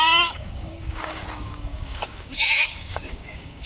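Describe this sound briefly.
Goats bleating, about seven bleats in all.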